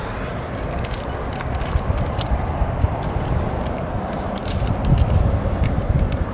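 Climbing gear racked on a harness, carabiners and cams, clinking and jangling in irregular light clicks as the climber moves, over a low steady rumble.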